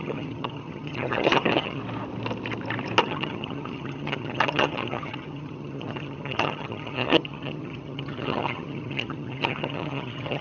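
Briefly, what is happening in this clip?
Sea kayak (Wilderness Systems Tsunami 165) being paddled through choppy water.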